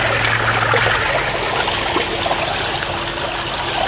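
Shallow creek water running and trickling over rocks into a pool, a steady rush.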